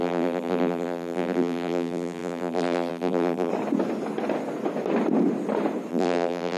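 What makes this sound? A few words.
fireworks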